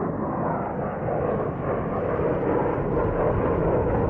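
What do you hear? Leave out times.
Jet engine noise from a formation of F-16 fighter jets flying past.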